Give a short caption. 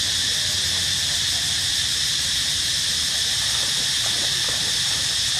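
Steady, high-pitched insect chorus from the forest, unbroken and even throughout.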